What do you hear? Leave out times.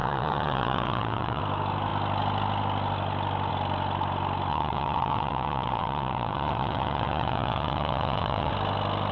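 Farmall Super MTA tractor's four-cylinder engine running steadily under load, pulling a chisel plow.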